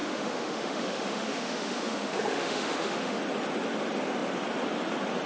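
Breaking surf: a steady rush of whitewater and foam washing over a sandy beach, growing a little louder about two and a half seconds in.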